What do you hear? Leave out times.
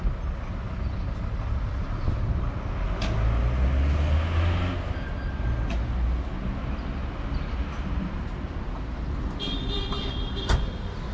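City street traffic: engines running and vehicles passing.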